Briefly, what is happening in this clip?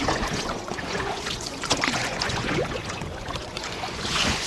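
Irregular swishing and splashing of water, with a few light knocks, as someone moves through shallow water.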